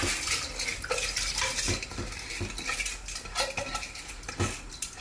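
Soaked rice and green gram being tipped and scraped out of a glass bowl into a pressure cooker of water, with scattered clinks and knocks of the bowl against the cooker.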